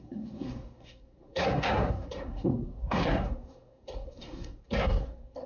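Hammer driving nails through a metal joist hanger into an LVL rim board: three loud blows about a second and a half apart, each with a short ring, and lighter taps between.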